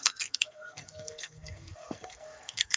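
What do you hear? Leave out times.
Close-up eating sounds.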